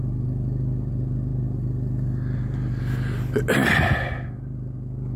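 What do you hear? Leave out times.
A steady low engine hum, like an idling motor.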